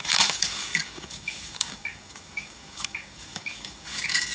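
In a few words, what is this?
handheld TV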